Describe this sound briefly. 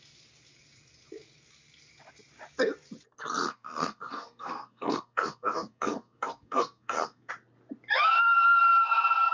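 A person peeing.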